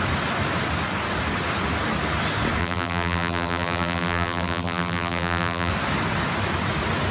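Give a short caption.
Small waterfall pouring steadily into a pool: an even, unbroken rush of water.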